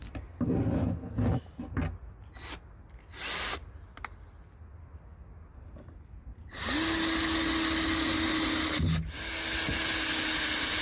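Metabo cordless drill-driver driving a screw into a wooden tabletop: the motor runs steadily with a constant whine in two runs of about two seconds each, with a short break and a knock between them. Scattered handling clicks and knocks come before it.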